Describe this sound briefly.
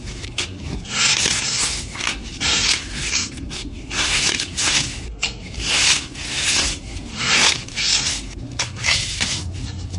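Hands crushing and crumbling dry florist's floral foam blocks.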